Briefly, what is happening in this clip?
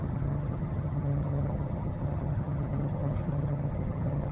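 Harley-Davidson CVO ST motorcycle's V-twin engine running steadily.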